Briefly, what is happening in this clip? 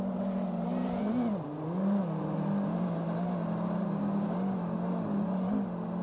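FPV racing quadcopter's motors and propellers buzzing at a steady pitch that wavers up and down with throttle, heard from on board.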